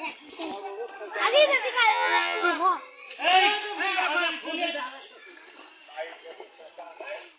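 Children's voices calling out, two loud high-pitched calls in the first half, then quieter talk.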